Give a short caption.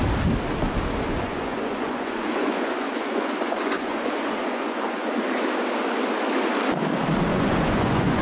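Whitewater rapids rushing loudly and steadily around an inflatable kayak.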